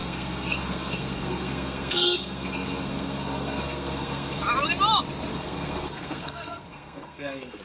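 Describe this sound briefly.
Steady engine drone and road noise of a moving vehicle heard from inside the cab.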